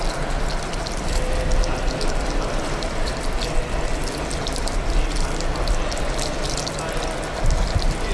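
Scattered hand clapping from a small crowd, in irregular claps over a low rumble.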